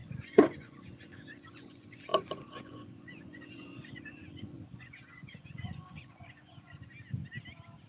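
Mostly quiet, with two light knocks about a second and two seconds in as a plastic measuring cup of diesel is handled over a cut-bottle funnel in a tractor's fuel filler, and faint bird chirps behind.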